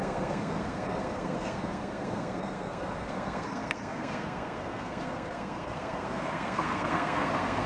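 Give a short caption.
Translohr rubber-tyred tram running past amid road traffic.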